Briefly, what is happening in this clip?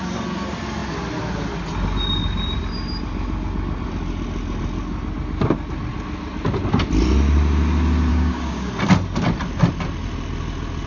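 Diesel garbage truck idling while its cart lifter tips a green wheeled cart, with a run of loud bangs as the cart is dumped and knocked against the hopper.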